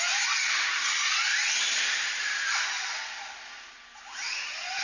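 Electric motor of a radio-controlled drift car whining as it accelerates, rising in pitch several times, with the tyres scrubbing and sliding on the smooth coated floor. It fades about four seconds in, then rises again.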